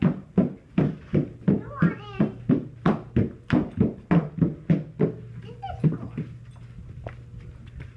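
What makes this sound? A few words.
footsteps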